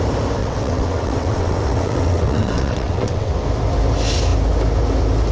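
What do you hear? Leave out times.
Semi-truck driving on a wet highway, heard from inside the cab: a steady engine and road drone with the noise of tyres on wet pavement.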